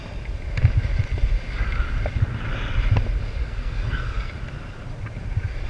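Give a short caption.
Wind buffeting a GoPro action camera's microphone on a fast ski-slope descent, over the hiss and scrape of sliding on packed snow.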